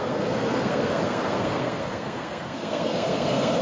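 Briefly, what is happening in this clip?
Ocean surf breaking and washing up a sandy beach.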